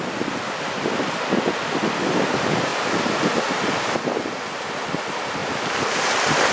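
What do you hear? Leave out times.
Breaking ocean surf and strong wind: a steady loud rush of noise.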